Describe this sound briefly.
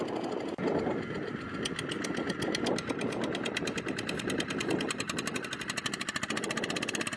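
Single-cylinder diesel engine of a two-wheel walking tractor running steadily under load as it churns through sticky mud, with a rapid knocking beat.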